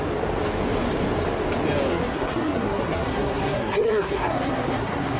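Busy city street noise: a steady traffic rumble with a constant hum, and bits of passers-by talking.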